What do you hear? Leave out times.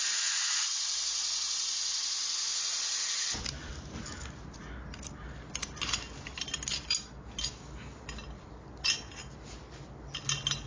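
Belt grinder running with a forged railroad-spike letter opener held against the belt: a loud, steady grinding hiss that shifts in tone a few times.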